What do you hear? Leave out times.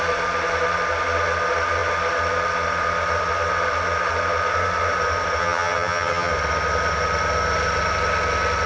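Blade 350 QX quadcopter's four brushless motors and propellers whining steadily in flight, heard from the GoPro mounted on the drone. The pitch wavers slightly as the motor speed changes.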